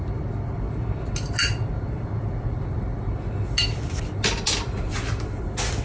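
Spoon and small sauce dish clinking: one sharp, ringing clink about one and a half seconds in, then a few lighter knocks and taps in the second half, over a low steady hum.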